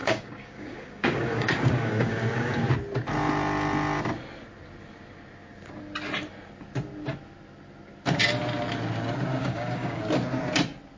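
The pre-ground coffee flap of a Jura Giga X3 bean-to-cup coffee machine clicks shut, then the machine's motor and pump run in several bursts of one to three seconds as it works on a drink, with a hum that wavers in pitch in the later bursts.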